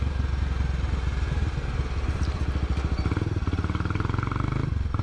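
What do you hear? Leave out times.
Kawasaki Estrella BJ250A's air-cooled 250 cc four-stroke single-cylinder engine and exhaust under way, its note rising and falling with the throttle, with several brief dips.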